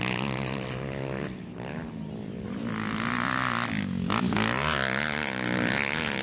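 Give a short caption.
Motocross dirt bike engines revving hard, their pitch rising and falling over and over as the throttle is opened and shut over jumps and through corners.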